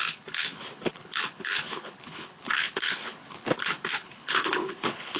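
Tape runner drawn across cardstock in about a dozen short strokes, often in quick pairs, laying down adhesive to stick one paper layer onto another.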